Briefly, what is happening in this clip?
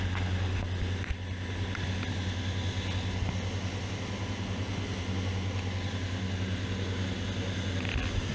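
Sportfishing boat running at speed: a steady low drone from its engines under a rush of wind and churning wake.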